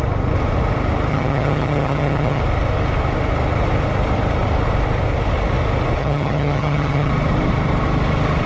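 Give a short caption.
Sport motorcycle engine running at a steady cruise, mixed with the rush of wind noise.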